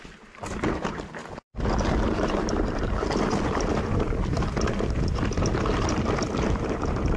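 Electric mountain bike ridden over rough, rocky ground: a steady clatter of tyres on stones and rattling of the bike, with wind on the microphone. It starts abruptly about one and a half seconds in, after a short quieter stretch.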